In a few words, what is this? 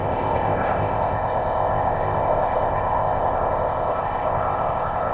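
train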